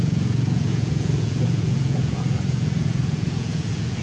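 Steady low rumble with no distinct events, cutting out abruptly near the end.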